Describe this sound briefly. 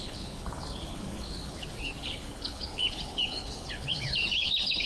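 Hot oil sizzling and crackling as green chilies and sliced onions fry in an aluminium pressure cooker.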